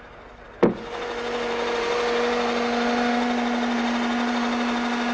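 A sharp knock about half a second in, then the steady drone of a radio-controlled model helicopter's motor and rotors, holding an even pitch.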